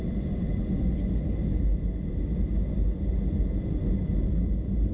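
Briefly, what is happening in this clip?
Cabin noise beside the wing of a Boeing 757-200 as its Rolls-Royce RB211 engines spool up to takeoff thrust.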